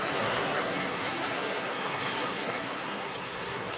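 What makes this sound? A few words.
ferry wake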